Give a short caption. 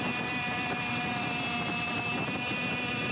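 Rok GP 125cc two-stroke kart engine at racing speed, heard from on board.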